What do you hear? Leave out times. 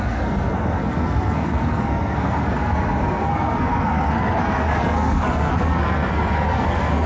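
Road traffic at a wide intersection: cars driving through, with engine and tyre noise over a steady low rumble.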